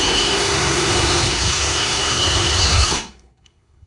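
Cordless drill running with a spade tile bit grinding through glazed porcelain wall tile, steady, then stopping suddenly about three seconds in.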